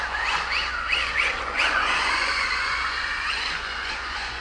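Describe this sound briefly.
Brushless electric motor of a 1/8 scale RC drift car whining as the car is driven, rising and falling with the throttle, over a hiss of tyres on wet asphalt.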